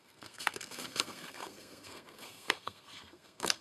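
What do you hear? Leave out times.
Pages of a thick hardcover picture book being leafed through by hand: a quick run of paper rustles and flicks.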